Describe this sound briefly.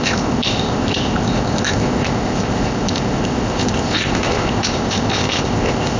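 A person biting into and chewing a cheeseburger, with many short, irregular mouth clicks and smacks.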